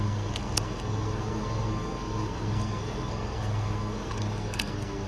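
A few light clicks from handling an old 1970s Canon film camera as its back is unlatched and opened, over a steady low hum.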